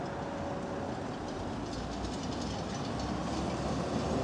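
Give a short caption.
Tram approaching and passing close by.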